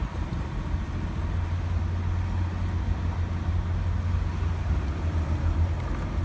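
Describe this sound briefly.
Cummins diesel pickup engine running while the truck drives, heard from inside the cab as a steady low drone with road noise.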